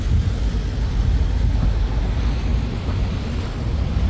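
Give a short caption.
Wind buffeting the phone's microphone: a steady, low, irregularly gusting rumble with a fainter hiss above it.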